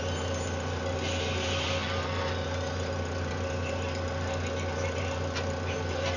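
Treadmill motor and belt running with a steady low hum. A brief scraping hiss comes about a second in as the cat paws at the moving belt, with a few light taps near the end.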